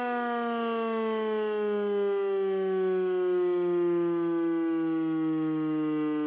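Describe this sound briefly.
Federal Signal STL-10 outdoor warning siren sounding the steady full-alert tone at one unchanging pitch.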